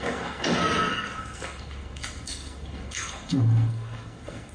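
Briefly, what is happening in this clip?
Sounds of a man eating a whole pineapple by hand: a few short, separate sounds of chewing and handling the fruit.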